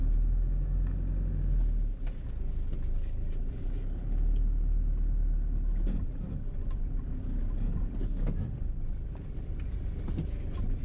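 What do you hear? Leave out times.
A Nissan car running with a heavy low rumble, heard from inside while driving. The engine note rises and falls.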